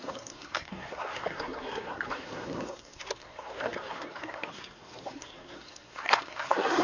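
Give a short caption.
Canoe on a river: water splashing and lapping around paddles and hull.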